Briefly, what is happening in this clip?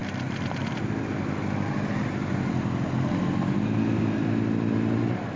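Vehicle engines running as a motorcade of cars and escort motorcycles pulls away.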